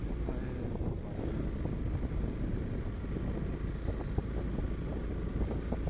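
Motorcycle riding over a rough dirt and gravel track: engine running steadily under the rumble and knocks of the ride, with wind buffeting the microphone.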